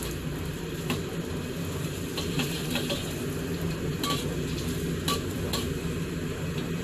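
Ginger sizzling as it fries in hot oil in a pan, stirred with a utensil that clicks and scrapes against the pan several times.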